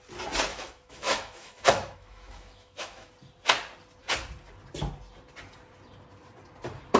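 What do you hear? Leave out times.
A foil-faced Kingspan rigid foam insulation board being pushed and knocked into place between timber studs.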